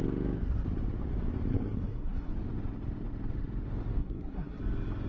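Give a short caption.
Suzuki V-Strom motorcycle engine pulling under acceleration, with wind and road noise.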